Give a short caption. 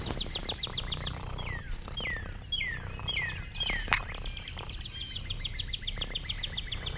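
Songbirds calling: many short chirps sliding down in pitch.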